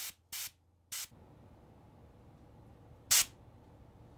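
Can of compressed air blowing short puffs through its straw nozzle to clear dust from a laptop's internals. There are four quick bursts of hiss in the first second and a half, then a louder burst about three seconds in.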